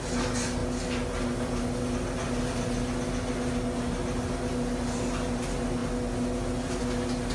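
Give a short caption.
Steady drone of a fishing ship's engine and machinery, a constant hum at a fixed pitch, with scattered knocks and clatters on deck.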